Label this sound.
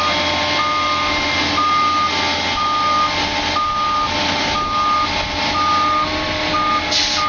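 backup alarm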